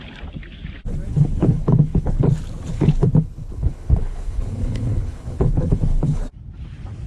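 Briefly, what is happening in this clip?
Splashing water and knocks against a plastic kayak hull as a hooked rainbow trout is drawn alongside and scooped into a landing net.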